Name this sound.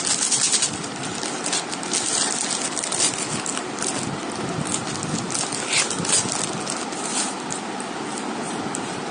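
plastic wrapper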